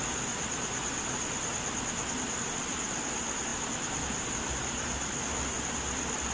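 Steady room-noise hiss with a constant high-pitched whine running through it.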